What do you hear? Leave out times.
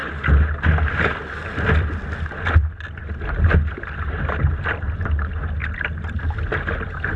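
Wind rumbling on a deck-mounted camera's microphone aboard a Laser sailing dinghy, with water slapping and splashing against the hull in frequent, irregular knocks.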